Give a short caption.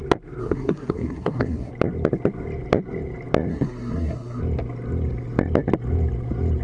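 Heard underwater in a saltwater reef aquarium: a steady low hum of the tank's pumps, with a slow pulsing throb.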